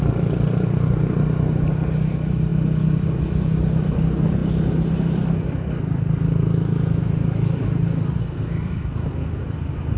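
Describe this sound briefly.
Motorbike taxi's engine running while riding through traffic, its low note swelling and easing with the throttle, over steady wind and road noise.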